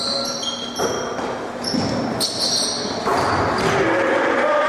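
Basketball shoes squeaking on a hardwood gym floor in a run of short high chirps, with the odd thud of the ball. About three seconds in, a louder wash of voices and gym noise rises.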